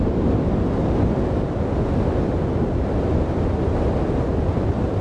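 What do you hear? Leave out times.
Wind rush and engine noise on the onboard camera of a large model airplane in flight.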